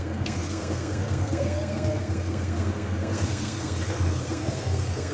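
Raw chicken pieces sizzling as they are tipped into hot oil and fried spice paste in a wok, the hiss starting about half a second in and growing stronger past the middle, over a steady low hum.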